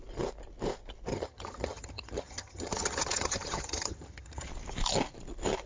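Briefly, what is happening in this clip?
Person biting and chewing Ruffles Flamin' Hot BBQ ridged potato chips: a steady run of crisp crunches, with a few louder bites.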